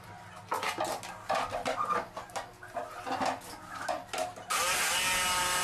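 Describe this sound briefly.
Corded jigsaw cutting through a laminated cabinet bottom panel: a short run of cutting.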